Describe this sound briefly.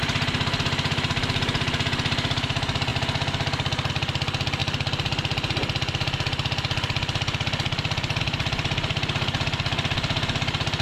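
Small engine running steadily at a constant speed with a rapid, even beat.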